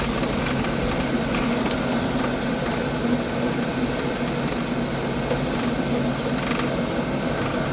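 Steady car engine and road noise heard from inside the cabin, with a constant low hum underneath.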